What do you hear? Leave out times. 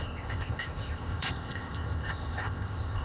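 Ratchet come-along on an engine hoist clicking as its lever is worked to lower an engine, a notch at a time.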